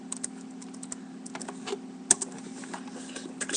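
Typing on a computer keyboard: irregular key clicks, one sharper click about halfway through and a quick run of clicks near the end, over a steady low hum.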